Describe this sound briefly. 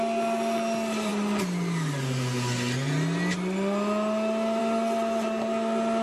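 Magic Bullet Mini Juicer's electric motor spinning up and running with a steady whine.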